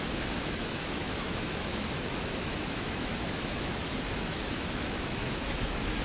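Steady wind noise on the camera microphone: an even rushing hiss with a fluctuating low rumble and no separate events.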